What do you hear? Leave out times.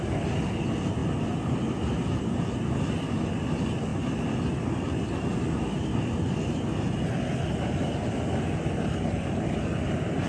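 Steady hiss of a butane canister torch flame, used to heat bamboo so it can be bent.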